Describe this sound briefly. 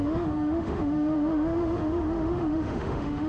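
Honda Ridgeline trophy truck's twin-turbo V6 running hard off-road, its pitch repeatedly rising and dipping as the throttle comes on and off.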